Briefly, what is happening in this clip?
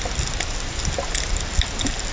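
Water sloshing in a low, uneven rumble, with scattered light clicks and ticks throughout.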